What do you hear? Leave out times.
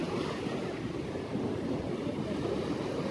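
Gulf surf washing in, mixed with wind buffeting the microphone.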